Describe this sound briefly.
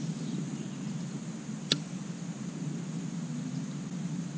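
Insects droning steadily over a low rumble.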